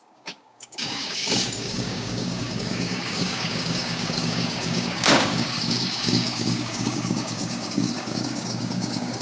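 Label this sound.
car engine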